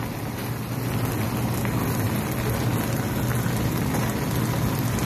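Pan of nopales with meat, onion and tomato sizzling and simmering on the stove, a steady crackle that grows slightly louder about a second in.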